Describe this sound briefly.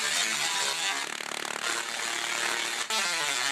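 10 kVA double-resonant solid-state Tesla coil (DRSSTC) playing a MIDI tune through its arcs: a harsh buzzing tone that steps from note to note.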